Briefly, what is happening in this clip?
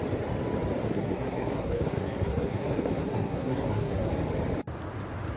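River water pouring over a long low ledge of rocks in a broad cascade, a steady, even rush at high winter flow.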